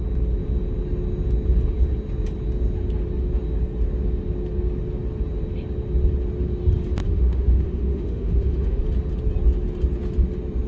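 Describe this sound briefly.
Cabin noise inside an Airbus A320neo taxiing: a steady low rumble with a constant engine hum from the engines at taxi power.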